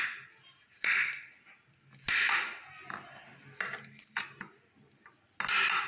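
Kitchen knife cutting through papaya on a plate, the blade striking the plate with a sharp clink: four loud strikes, about a second apart at first, with a few lighter taps between them.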